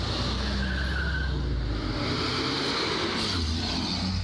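Cars passing close by one after another at low speed, a Saab hatchback and then a Volvo estate among them, engines running over a steady rush of tyre and road noise.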